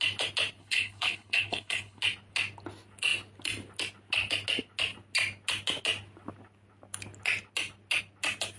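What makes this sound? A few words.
lorikeet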